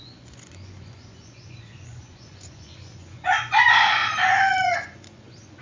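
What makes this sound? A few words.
rooster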